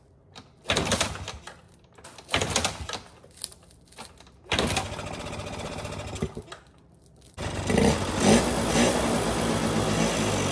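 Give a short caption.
Yamaha Razz 49cc two-stroke scooter engine being started over and over.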